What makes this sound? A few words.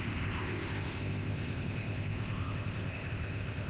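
crossing bell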